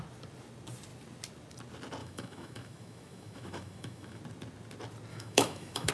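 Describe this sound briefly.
Typing on a computer keyboard: scattered key clicks.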